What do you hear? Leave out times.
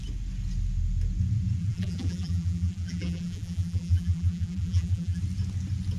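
Truck engine running at low revs with a steady, pulsing low rumble during a slow tow of one vehicle by another.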